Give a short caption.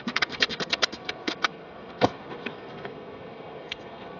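Kitchen sounds at a stove where oil is heating in an iron kadai: a steady hiss under scattered sharp clicks and ticks, bunched in a few clusters.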